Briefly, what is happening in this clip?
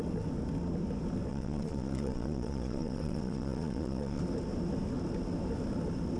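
Steady low rumble of wind and road noise on a bicycle-mounted action camera's microphone as a road bike climbs in a group of riders.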